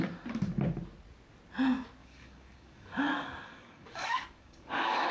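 A woman blowing up a rubber balloon: sharp breaths in and puffs of air into it, with the longest, loudest puff near the end. At the start, a few knocks as a plastic lid goes onto a bucket.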